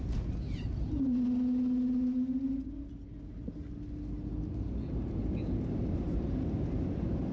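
Cabin noise inside an Airbus A320 rolling out on the runway after landing: a loud, steady low rumble. A steady hum sets in about a second in and fades out a few seconds later.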